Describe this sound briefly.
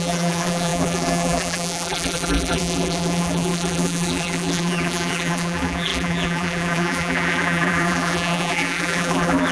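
Two road vehicles passing on the street.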